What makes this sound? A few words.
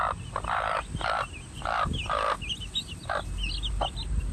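chicken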